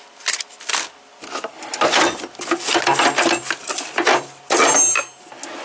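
Steel mechanic's toolbox being handled: a run of metal clatters and knocks as a drawer and the tools in it are moved. The loudest is a ringing metallic clank about four and a half seconds in.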